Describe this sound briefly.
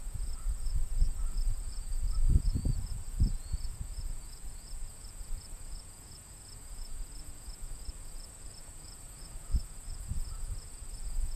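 Insects trilling in steady chorus: a continuous high whine over an evenly pulsing chirp. Irregular low bumps and rumbles on the microphone come and go and are the loudest sound.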